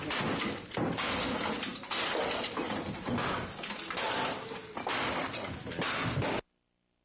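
Demolition noise: uneven surges of loud scraping and crashing of building material, which cut off suddenly about six and a half seconds in.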